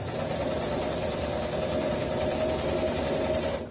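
Sewing machine running steadily at speed under the foot pedal, driving its bobbin winder to wind thread onto an empty bobbin. It stops abruptly near the end.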